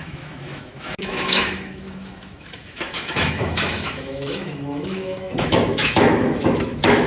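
Clanking knocks and scraping of steel scaffolding frames and pipes being handled and fitted together, with a run of sharp metal knocks, the loudest, in the second half.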